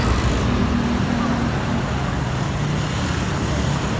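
Steady hum of city traffic, with faint voices of passers-by in the background.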